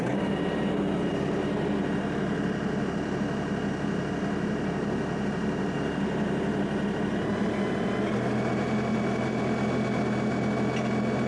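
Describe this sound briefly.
Compact diesel tractor running with its PTO spinning a 3-point post hole digger's 6-inch auger as it bores into the ground.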